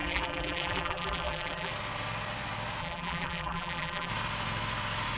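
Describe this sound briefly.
Scag Cheetah commercial zero-turn mower's engine running steadily at a constant pitch as the mower cuts into tall, thick grass.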